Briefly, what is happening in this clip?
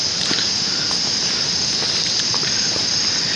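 A steady, high-pitched insect chorus, with a few faint footsteps on a stony forest path.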